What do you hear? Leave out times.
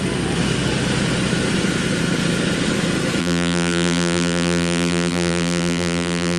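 A motor engine running steadily at idle.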